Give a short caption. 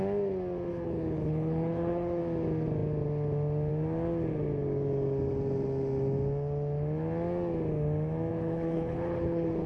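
2001 Ski-Doo Summit 800's two-stroke twin engine running hard at high revs through powder, its pitch dipping and climbing back several times as the throttle is eased and reopened.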